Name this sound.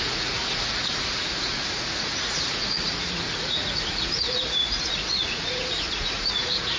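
bird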